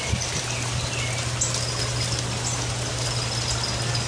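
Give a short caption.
Water trickling and splashing in a small garden stream, over a steady low hum, with short high ticks now and then; a large-scale model train runs along the outdoor track.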